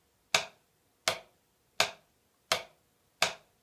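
5A wooden drumsticks striking a drum practice pad in alternating single strokes, right then left, in an even, unhurried rhythm: five taps, each short and sharp, at about one and a half a second. It is a beginner's rebound exercise, each stroke played from the same height to give the same sound.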